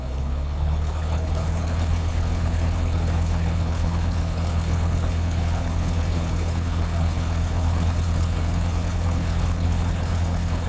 Sound effects > Objects / House appliances
Subject : Recording small and "sound broken" desk fan. A 4 blade 9.5cm blade to blade (Diameter) fan. Date YMD : 2025 July 03 Location : Albi 81000 Tarn Occitanie France. Indoors. Sennheiser MKE600 with stock windcover P48, no filter. Weather : Processing : Trimmed in Audacity.